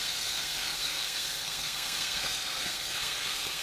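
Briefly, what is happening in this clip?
Cutting torch hissing steadily as it cuts through the rusty sheet-steel roof of an old car.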